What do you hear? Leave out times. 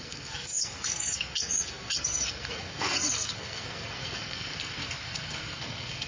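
Young macaque crying in distress.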